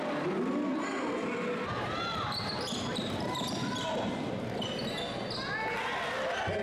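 Basketball game sounds in a gym: the ball bouncing, sneakers squeaking in short high chirps, and players' and spectators' voices echoing in the hall. The background changes abruptly twice as the clips cut from one game to another.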